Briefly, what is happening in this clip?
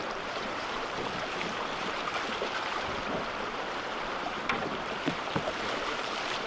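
Shallow, fast river current rushing steadily, heard from a boat on the water.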